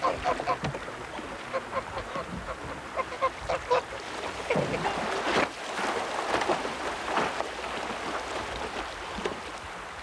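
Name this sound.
goose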